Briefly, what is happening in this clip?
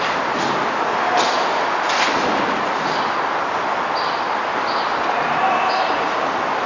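Tennis ball struck by racket and bouncing on a clay court.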